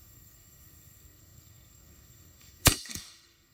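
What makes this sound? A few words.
air rifle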